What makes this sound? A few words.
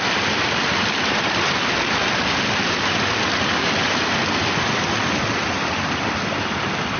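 stream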